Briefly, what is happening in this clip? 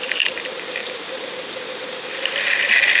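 Underwater noise picked up through a GoPro's waterproof housing on a lake bottom: a steady hiss with a faint hum and a few sharp clicks.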